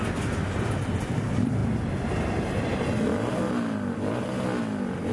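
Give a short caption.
Double-stack intermodal container train passing close by, a steady loud rumble and rattle of well cars rolling over the rails.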